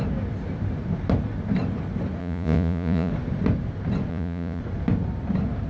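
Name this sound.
fireworks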